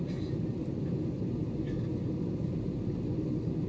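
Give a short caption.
Steady low roar of an Airbus A320-family airliner heard from inside the cabin at a window seat: engine and airflow noise in flight.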